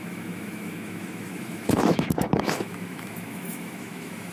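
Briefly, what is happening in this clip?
Automatic car wash heard from inside the car: a steady rush of the wash machinery and water spray.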